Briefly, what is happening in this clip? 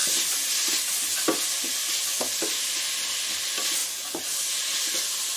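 Sliced onions and leek sizzling in olive oil and butter in a stainless steel pot over high heat, stirred with a wooden spoon that knocks and scrapes against the pot now and then.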